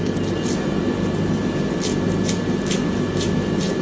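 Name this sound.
minced meat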